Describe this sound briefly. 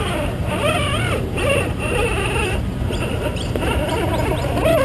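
Electric motor and gear drive of an Axial Wraith RC rock crawler whining, the pitch wavering up and down with the throttle as it climbs over the rocks.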